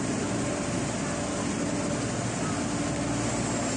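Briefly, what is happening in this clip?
Steady hum and hiss of a metro platform with an electric train standing at it, doors open, with passengers' voices in the background.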